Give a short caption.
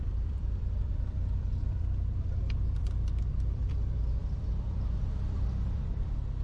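Tow truck's engine running steadily with a low rumble.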